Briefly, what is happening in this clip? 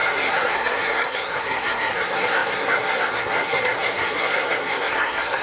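Several O-scale model trains running on the layout: a steady mix of electric-motor and gear whine with the rumble of wheels on track, holding even throughout.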